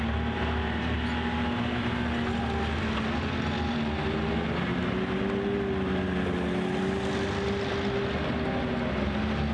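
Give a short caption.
Grooming snowmobile engines running at low speed as the sleds pull away, a steady note whose pitch rises and falls gently.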